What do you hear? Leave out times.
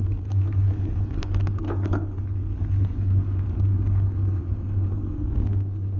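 Steady low rumble of a ride along a loose gravel dirt track, with scattered knocks and clicks from stones and bumps under the wheels.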